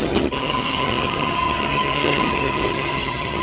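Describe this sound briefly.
New York City Subway R142A train running along the station platform: a loud, steady rumble of steel wheels on rail.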